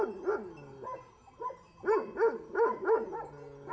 Epar.Od. Chanion - Sougias, Kandanos Selinos 730 09, Greece - sheep bells and dogs
just before evening, the dogs barks mix with the sheep's bells and baa's in this rural beautiful mountain side. (44,100 16 bit Roland R-05 stereo rec)